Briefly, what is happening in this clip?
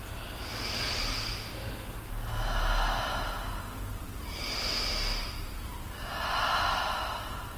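A woman's slow, deliberate breathing in a calming finger-breathing exercise.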